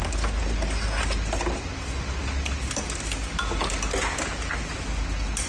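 Scattered light clicks and clinks of plastic wiring-harness connectors being handled, over a steady low rumble.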